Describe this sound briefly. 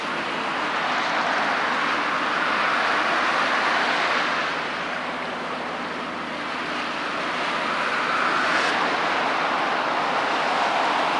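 Passing 200 m container ship.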